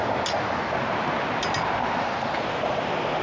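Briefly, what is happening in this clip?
A steady rushing outdoor noise with a few light clicks and ticks as a spinning rod, reel and fishing line are handled.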